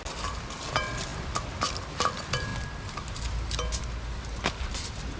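A metal bowl being handled and aluminium foil crimped over it: scattered clicks and a few short metallic clinks, with crinkling foil and rustling dry leaves.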